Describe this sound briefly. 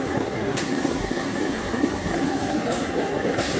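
Bottle shrink-wrap line running.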